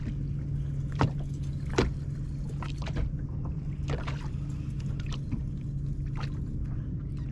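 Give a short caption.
Steady low hum of a bass boat's bow-mounted electric trolling motor, with irregular knocks and slaps of small waves against the hull.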